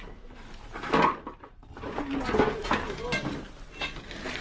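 Clattering and scraping as rubble, pipes and cardboard are shifted by hand and with a metal rod, with a loud knock about a second in.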